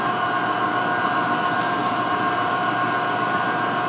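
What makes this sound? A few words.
industrial machinery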